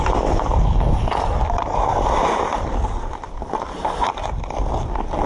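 Ice-skate blades scraping and carving on outdoor rink ice, with scattered sharp clacks of hockey sticks on the puck and ice.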